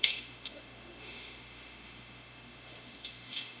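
A metal spoon clinking against a stainless steel pot twice near the start and a few times again near the end, over the faint steady hiss of a pot of shrimp at a rolling boil.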